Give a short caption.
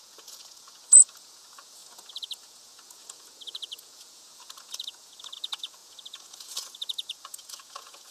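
Small birds at a seed feeder, mainly greenfinches: frequent short, high chirps and twitters, mixed with small pecking clicks.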